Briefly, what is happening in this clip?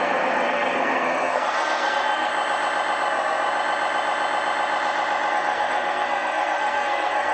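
Electric hydraulic pump of a 1/14-scale Lesu ET30H RC wheeled excavator whining steadily as the boom and bucket are worked, its tone shifting a couple of times as the load on the hydraulics changes.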